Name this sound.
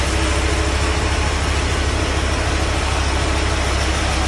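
truck engine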